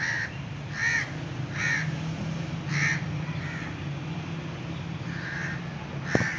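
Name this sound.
bird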